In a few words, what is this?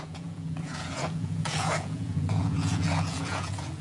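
stirring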